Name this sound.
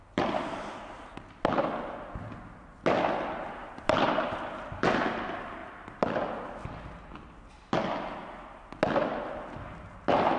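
padel racket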